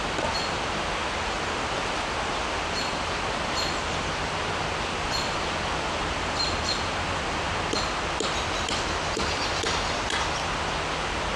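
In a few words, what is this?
wood knocking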